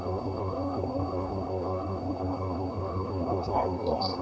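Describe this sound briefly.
Steady electrical hum with a stack of overtones, unchanging throughout.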